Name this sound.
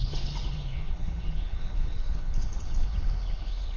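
knife chopping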